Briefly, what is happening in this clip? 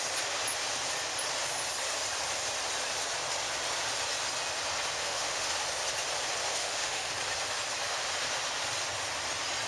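Intermodal freight train's cars rolling steadily past, a continuous noise of wheels clattering on the rails with no break.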